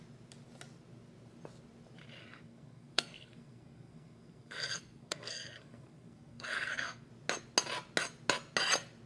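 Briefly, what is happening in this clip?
A few sharp clinks of a fork against a ceramic bowl.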